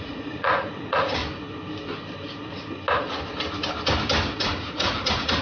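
Three sharp knocks of kitchen utensils or pans being handled, the first two close together and the third about two seconds later, then about two seconds of quick, irregular clicking and crackling.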